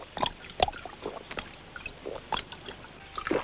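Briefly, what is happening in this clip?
A man gulping pálinka (fruit brandy) straight from the bottle in one breath.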